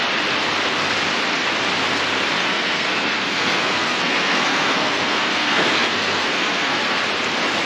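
Sea surf washing onto the shore: a steady, even rush of breaking waves.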